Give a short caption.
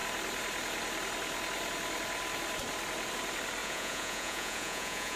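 Band sawmill running steadily between cuts: a constant machine drone with a few steady tones, unchanging in pitch and level.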